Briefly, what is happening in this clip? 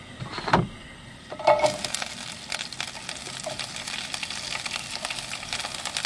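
Frying pan on a portable gas cassette stove: a few clinks and knocks of utensils and pan.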